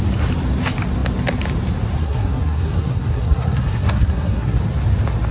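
White-tailed doe eating corn right at the microphone: scattered crunching clicks over a low steady rumble, with a faint steady insect drone in the background.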